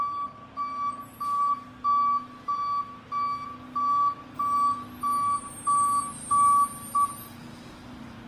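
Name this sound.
reverse alarm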